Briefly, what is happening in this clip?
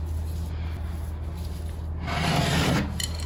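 Rubbing, rasping strokes during kitchen food preparation.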